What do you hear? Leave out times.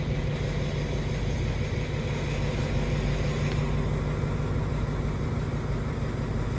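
Diesel locomotive engine running with a steady low drone while shunting passenger coaches.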